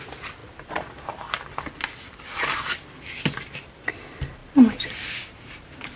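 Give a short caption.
Paper and card being handled.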